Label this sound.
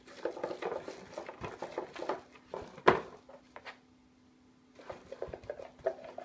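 cardboard box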